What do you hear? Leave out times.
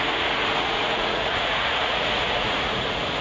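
Steady rush of circulating pool water with a faint low hum.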